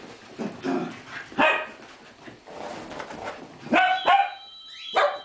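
Poodles barking in play: sharp, high yaps, one about one and a half seconds in and a quick run of them in the last two seconds.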